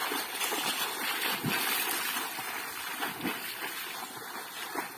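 Water splashing and churning as a swimmer thrashes through shallow seawater doing the butterfly stroke, many irregular splashes that slowly fade as he moves away.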